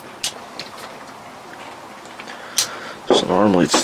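A few sharp metallic clicks, the loudest about three seconds in, as a battery-charger lead's alligator clip is handled and clamped onto a starter relay's terminal.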